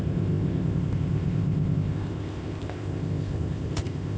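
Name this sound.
car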